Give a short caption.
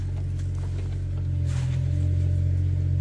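Kubota excavator's diesel engine running steadily with a low hum.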